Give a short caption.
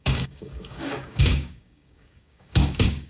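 Smith Corona Silent manual typewriter being worked by hand.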